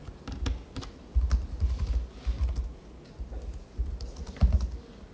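Irregular typing and key clicks on a computer keyboard, with dull low thumps, the loudest about a second in and again near the end.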